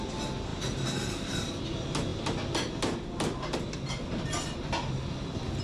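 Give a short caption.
Spatula scraping hummus out of a metal food-processor bowl into a stainless steel bowl, with repeated clinks and taps of metal on metal, over a steady low hum.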